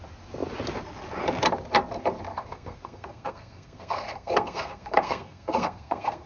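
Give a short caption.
Ignition switch and its fittings being worked into the dash of a 1968 Chevrolet panel truck by hand: irregular small clicks, knocks and scraping of metal parts.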